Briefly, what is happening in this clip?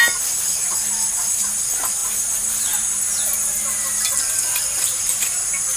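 Steady high-pitched insect chirring, crickets.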